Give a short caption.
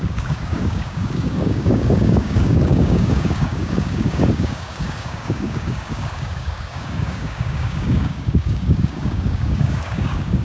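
Gusty wind buffeting the microphone, swelling and dipping, over choppy waves washing in.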